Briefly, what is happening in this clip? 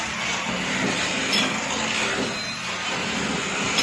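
Automatic bag-closing sewing machine and its conveyor running, a steady mechanical hum of the motors.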